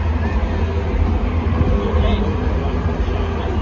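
Large stadium crowd's loud, steady din of many voices, with a deep low rumble underneath.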